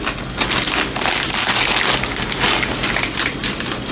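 Clear plastic wrapping crinkling in faint, irregular crackles as a rolled diamond-painting canvas is handled.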